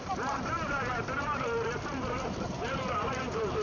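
A man's voice calling fast, excited race commentary without pause, over the steady noise of a running vehicle engine.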